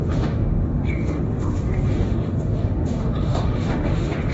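German Shepherd lapping and nosing water in the bowl of a gravity-feed pet waterer, making small irregular splashes and drips.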